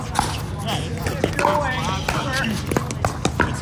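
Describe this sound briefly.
Pickleball paddles hitting a plastic pickleball: sharp, irregular pops repeated throughout, with voices of people talking.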